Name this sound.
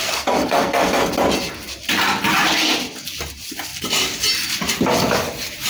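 mortar scraping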